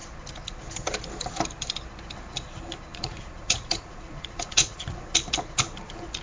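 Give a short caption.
Plastic parts of a Transformers Optimus Prime action figure being handled and transformed: irregular sharp clicks and snaps of pegs and joints over a steady low hiss.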